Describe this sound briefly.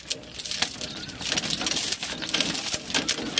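Heavy steel tow chain clinking and rattling as it is handled and looped around a tractor's hitch: a quick, irregular run of metallic clinks.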